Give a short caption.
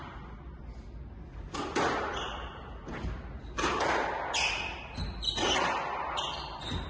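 A squash rally: the rubber ball struck by racquets and smacking off the court walls in quick, irregular succession, with an echo from the hall.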